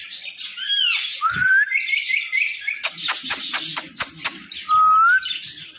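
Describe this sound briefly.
Indian ringneck parakeet calling.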